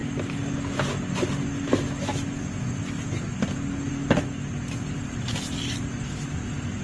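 Cardboard box, plastic bags and paper being handled and unpacked: crinkling and rustling with a string of sharp taps, the loudest about four seconds in, over a steady low hum.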